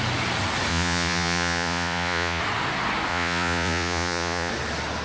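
Road traffic going by on a wet street: tyre hiss that swells and fades as vehicles pass, over a low engine hum.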